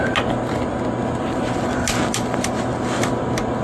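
A handful of faint, separate clicks from the rotary control knob of a President George FCC CB radio being turned, stepping the RF power up to its maximum setting, over a low steady background hiss.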